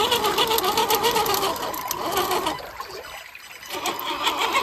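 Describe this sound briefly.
RC 6x6 crawler truck's motor and drivetrain whining as it crawls through a rocky creek, the pitch wavering with the throttle, in several long bursts with short pauses between them.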